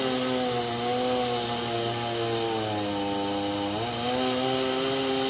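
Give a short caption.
Petrol chainsaw cutting a tree trunk.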